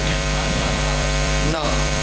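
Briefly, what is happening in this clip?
Steady electrical mains hum in the microphone and sound system.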